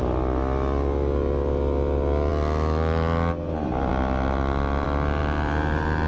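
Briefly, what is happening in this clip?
Bajaj Pulsar NS200's single-cylinder engine accelerating hard through the gears.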